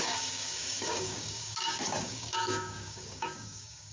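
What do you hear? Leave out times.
Chicken pieces sizzling in hot oil in a steel pot.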